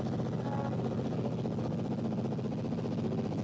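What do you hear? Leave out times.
A steady low hum over an even hiss of background noise, with no distinct events.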